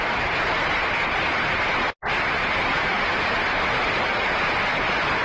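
A group applauding: steady, dense hand clapping, cut off by a brief moment of silence about two seconds in before it carries on.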